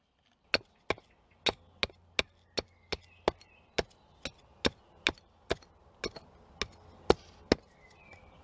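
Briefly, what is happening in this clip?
Small hatchet chopping a point onto a thin stick held against a wooden chopping block.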